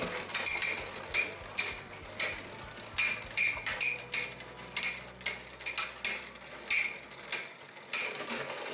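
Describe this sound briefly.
Two metal-rimmed toy battle tops spinning in a plastic stadium and repeatedly colliding.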